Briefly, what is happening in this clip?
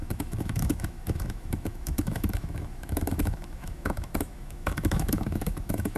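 Continuous typing on a computer keyboard.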